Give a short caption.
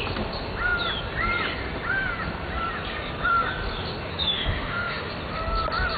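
A mix of wild birds calling.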